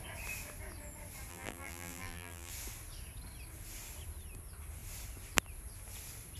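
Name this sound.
rooster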